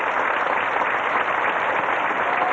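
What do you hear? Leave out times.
Theatre audience applauding steadily, a long ovation for a ballet solo.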